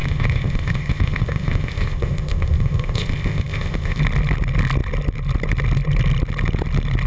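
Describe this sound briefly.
Handlebar-mounted GoPro Hero2 on a full-suspension Orange 5 Pro mountain bike riding fast over rocky gravel singletrack: a loud, constant low rumble of wind and vibration on the camera, with dense rattling and clatter from the tyres and bike over the stones.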